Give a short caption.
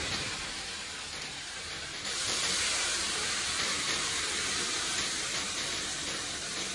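Pig trotters sizzling in a flaming hot wok after a splash of yellow rice wine.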